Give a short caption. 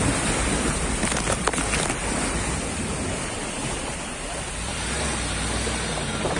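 Steady rushing noise of riding on a moving pickup truck.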